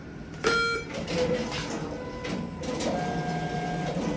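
ATM beeps once, then its cash dispenser mechanism whirs steadily as it counts and feeds out banknotes.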